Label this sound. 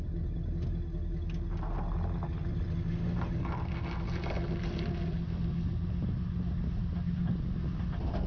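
trailer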